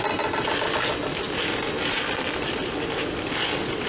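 A utensil stirring shredded beef and broth in a plastic-lined slow cooker: soft, wet scraping and stirring. A metallic ring from a clank against the pot dies away at the start.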